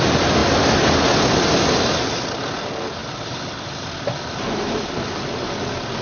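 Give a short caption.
Rotating polyethylene brushes of an automatic car wash scrubbing over the car, heard from inside the cabin: a steady rushing swish of bristles and water.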